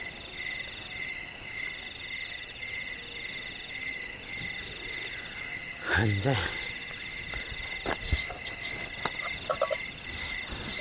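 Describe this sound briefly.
Night chorus of crickets and other insects: several high trills pulsing rapidly and steadily together.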